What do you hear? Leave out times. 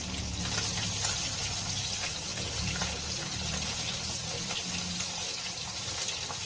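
Anchovy fritters (tortang dilis) frying in hot oil in a pan: a steady sizzle with scattered crackles and pops.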